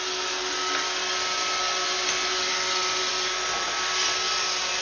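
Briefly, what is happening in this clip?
iRobot Roomba robot vacuum running on hard tile: a steady whine with a high hum over the hiss of its suction and brushes, with a few faint ticks.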